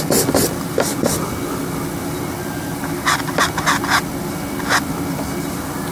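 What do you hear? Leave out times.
Bristle brush dabbing and scraping oil paint onto a textured canvas.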